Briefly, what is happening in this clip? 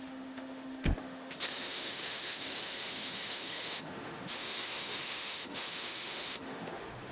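Aluminium sheet being handled and worked, with scattered clicks and knocks over a steady low hum.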